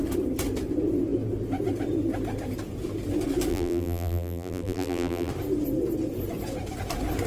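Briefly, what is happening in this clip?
Many Menadaag pigeons cooing together in their loft, the coos overlapping into a continuous low sound.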